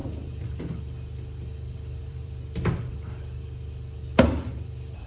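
Three short knocks on the sheet-metal body of a stripped 1957 VW Oval Beetle, about one, three and four and a half seconds in, the last the loudest, over a steady low hum.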